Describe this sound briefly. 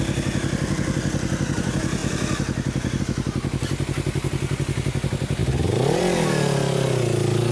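Motorcycle engine running at low revs with a steady pulsing beat.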